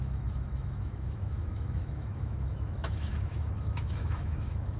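Outdoor ambience with a steady low rumble, and a couple of sharp clicks about three and four seconds in as small items are handled on a camp table.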